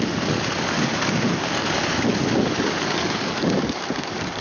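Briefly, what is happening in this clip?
Hundreds of racing pigeons taking off at once from opened transport crates: a loud, dense, continuous flutter of wingbeats.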